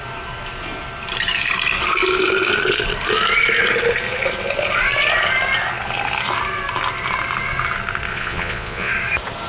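Just-boiled water poured from a steel pot into a steel-lined vacuum flask, starting about a second in. The splashing, gurgling fill note rises in pitch as the flask fills.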